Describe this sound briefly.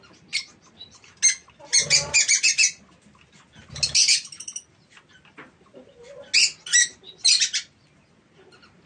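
Aviary birds calling.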